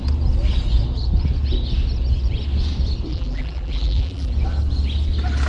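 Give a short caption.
Steady low wind rumble on the microphone.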